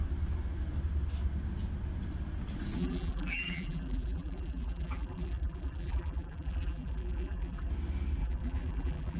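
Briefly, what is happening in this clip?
Cabin of a LiAZ 5292.67 city bus: the steady low rumble of its YaMZ-53624-40 compressed-natural-gas engine as the bus slows to a near stop.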